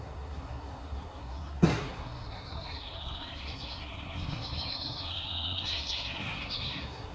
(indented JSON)
{
  "title": "wermelskirchen, hünger: friedhof - the city, the country & me: cemetery",
  "date": "2011-05-06 10:27:00",
  "description": "singing birds, a gardener and in the background the sound of the motorway a1\nthe city, the country & me: may 6, 2011",
  "latitude": "51.14",
  "longitude": "7.18",
  "altitude": "282",
  "timezone": "Europe/Berlin"
}